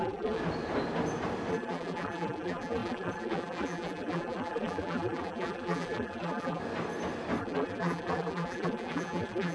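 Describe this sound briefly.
A Spirit treadmill running steadily under a walking rough collie: a constant motor whine with a fast, even clatter from the belt and the dog's paws.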